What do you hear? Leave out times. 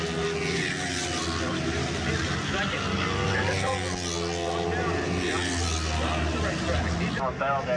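A pack of flat-track racing motorcycles lapping the dirt oval, their engine notes repeatedly rising and falling in pitch as they go by, mixed with a public-address commentator's voice.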